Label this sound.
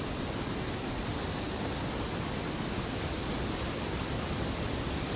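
waterfall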